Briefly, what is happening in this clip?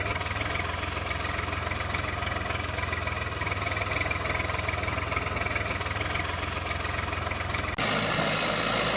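Tractor engine sound idling steadily.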